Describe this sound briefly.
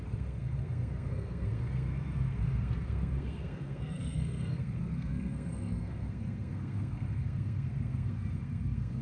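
Low, steady rumble of road traffic.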